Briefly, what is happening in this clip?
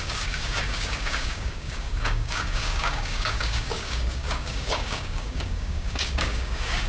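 Hand work on a bicycle wheel and tyre: irregular clicks, light knocks and rustles of tyre and parts being handled, with a few sharper clicks, over a steady low hum.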